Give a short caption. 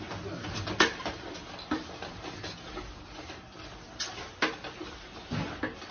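A spoon scraping and knocking against the inside of a stainless steel stock pot while ground beef is stirred as it browns. A handful of sharper clinks are scattered among quieter scraping.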